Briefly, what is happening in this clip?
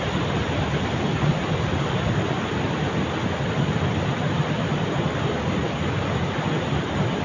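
Steady rush of a waterfall and a rocky stream cascading over boulders, with no break or change.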